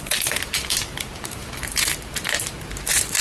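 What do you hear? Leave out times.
Plastic wrapping on a Staedtler art eraser crinkling and crackling in faint, irregular bursts as it is peeled off by hand.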